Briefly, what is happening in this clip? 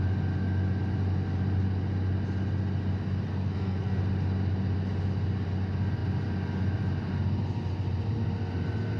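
Cummins ISL9 diesel engine of a Gillig Advantage 29-ft low-floor transit bus running steadily at cruise, heard from inside the passenger cabin as a constant low drone mixed with road noise.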